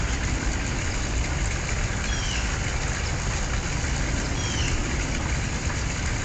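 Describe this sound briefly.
A steady, even hiss.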